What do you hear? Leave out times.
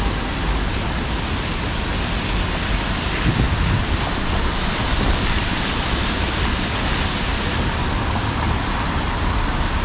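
Traffic on a wet city street: a steady hiss of tyres on rain-soaked road over a low rumble.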